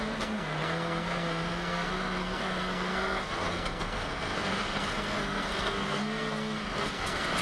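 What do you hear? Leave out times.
Ford Cortina race car's engine heard from inside the car while being driven hard, its revs rising and falling continuously.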